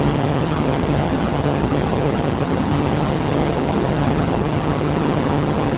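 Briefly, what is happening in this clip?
Sea surf breaking and washing on a sandy beach, a steady unbroken rush of waves.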